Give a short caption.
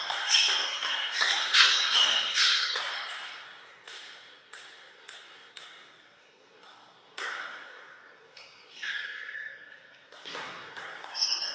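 Table tennis ball being hit back and forth in several short rallies. Each racket hit and table bounce is a sharp click with a short ringing ping.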